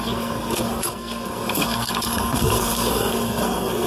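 Several light clicks and knocks of a plastic blower motor and fan-wheel assembly being handled and set down on the car's carpeted floor, over a faint steady hum.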